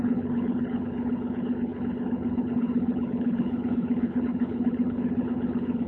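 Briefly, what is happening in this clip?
Aston Martin V12 Vantage's V12 engine idling steadily, just woken from long storage.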